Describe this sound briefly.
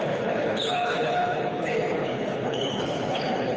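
Badminton doubles rally: sharp racket strikes on the shuttlecock and short high squeaks of shoes on the court floor.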